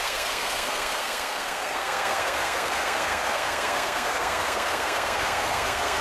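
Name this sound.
river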